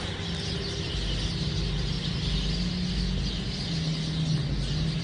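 Steady outdoor background noise: a constant low hum with rumble underneath and a higher hiss over it.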